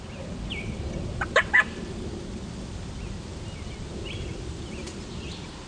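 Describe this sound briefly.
Wild turkey tom gobbling several times, each gobble a quick rattling call.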